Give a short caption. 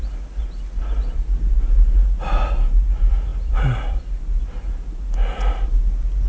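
A rock climber's heavy, effortful breathing on a hard section of a climb.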